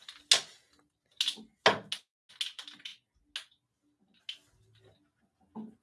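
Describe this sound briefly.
Irregular wooden clacks and knocks of takadai braiding: tama bobbins being picked up and set down, knocking against each other and the rails, with the braiding sword handled between passes.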